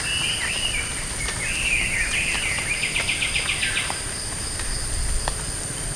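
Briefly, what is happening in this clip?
Rainforest ambience: a steady high insect drone under birds chirping and calling.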